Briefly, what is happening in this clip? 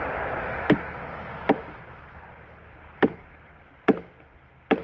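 Axe chopping into a log.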